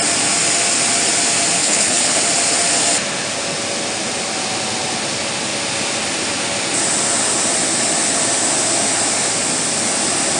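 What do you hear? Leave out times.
Large-format UV flatbed printer running: a steady whirring hiss of its fans and print carriage, with a faint high tone.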